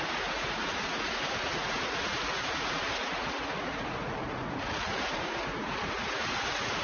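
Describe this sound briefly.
Monster truck engines racing in a stadium, mixed with the crowd, heard from the stands as a dense rushing roar that swells and eases several times.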